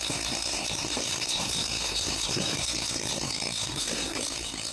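Fly reel's click-and-pawl ratchet buzzing faintly as line is wound in at the end of fishing, growing quieter near the end.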